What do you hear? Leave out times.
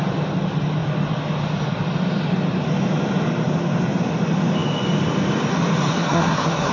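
Twin-engine jet airliner's engines running as it taxis.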